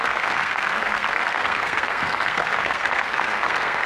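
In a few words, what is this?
audience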